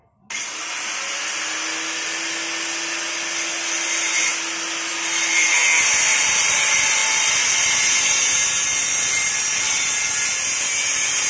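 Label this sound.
angle grinder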